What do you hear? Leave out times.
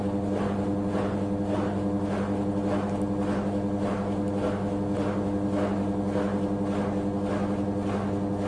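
Samsung automatic washing machine running its cycle: a steady low hum with a quick, even pulsing over it.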